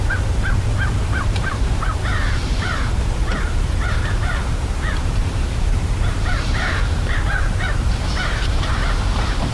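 Birds calling repeatedly: a run of short, evenly spaced notes about three a second, then harsher, longer calls in clusters, over a steady low rumble.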